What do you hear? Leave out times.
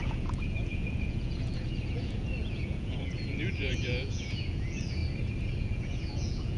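Outdoor pond-side ambience: a steady low rumble of wind on the microphone with birds chirping, and two short splashes as a largemouth bass is played at the surface and landed.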